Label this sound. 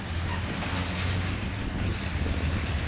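truck engine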